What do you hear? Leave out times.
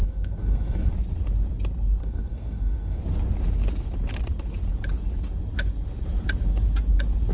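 Inside the cabin of a four-wheel-drive vehicle driving over rough desert sand tracks: a steady low rumble of engine and tyres.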